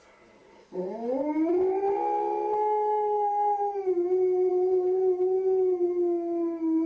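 Husky-type dog howling: one long howl that starts about a second in, rises in pitch, then holds steady with a slight drop partway through.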